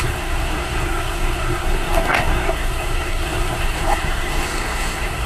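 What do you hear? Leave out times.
Tarot deck being handled and shuffled by hand.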